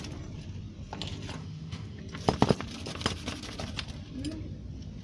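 Scattered light clicks and taps over a faint low background, with a cluster of sharper ones about two to three seconds in.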